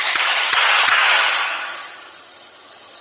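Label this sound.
applause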